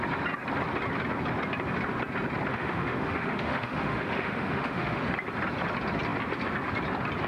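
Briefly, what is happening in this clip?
Coal hopper wagons rolling past in a long train, a steady clatter and rumble of wheels over the rail joints.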